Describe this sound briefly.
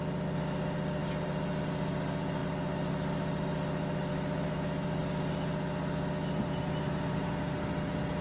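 Haas EC-1600 CNC horizontal mill running with a steady machine hum.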